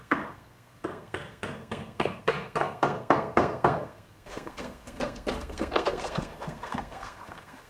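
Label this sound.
hammer drill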